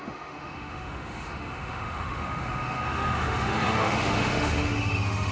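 Freightliner Class 66 diesel locomotive hauling a container freight train past: the low drone of its two-stroke V12 diesel engine and the rumble of wheels on rail build up and are loudest as the locomotive goes by, about three and a half to four and a half seconds in.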